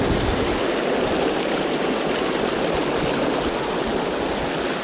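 Small mountain stream running over rocks in a shallow riffle: a steady, even rush of water.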